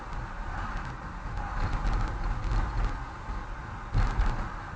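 Car cabin interior at a steady cruise around 47 km/h: low engine and road rumble with tyre noise, and a brief knock or two just before four seconds in.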